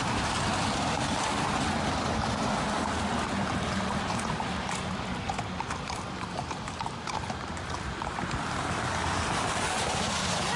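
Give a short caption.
Horses walking, their hooves clip-clopping irregularly on the street.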